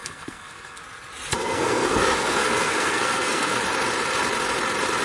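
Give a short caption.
Handheld butane gas torch on a gas can burning with a steady rushing hiss as it lights the wood chips in a smoke generator.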